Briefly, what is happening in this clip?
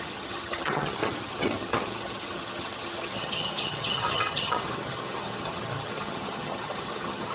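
Kitchen work sounds: scattered knocks and clinks over a steady low hum.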